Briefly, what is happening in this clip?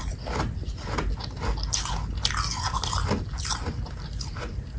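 Close-miked chewing of soft, powdery ice: a steady run of faint, fine crunches and crackles.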